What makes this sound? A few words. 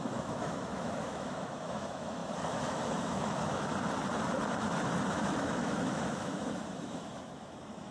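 ocean waves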